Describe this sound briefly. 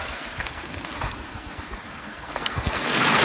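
Sea surf washing onto the shore.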